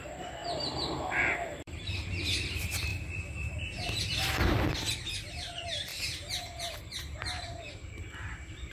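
Birds chirping and calling in short repeated notes, with one brief loud rustle or knock about halfway through.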